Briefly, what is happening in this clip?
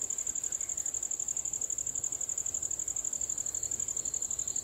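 Steady high-pitched drone of insects, unbroken throughout, with a few faint chirps now and then.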